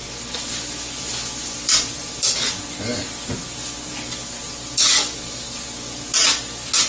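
Spatula scraping and turning fried rice in a wok over a low, steady sizzle, with five short scrapes against the pan.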